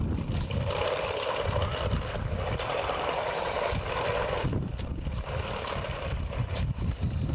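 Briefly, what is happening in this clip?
Wind buffeting an outdoor camcorder microphone: a steady, low, flickering rush of noise.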